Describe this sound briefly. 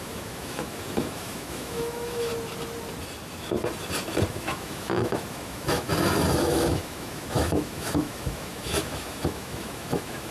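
Embroidery needle pricking through taut linen with sharp little ticks, and thread drawn through the cloth in about four longer rubbing pulls.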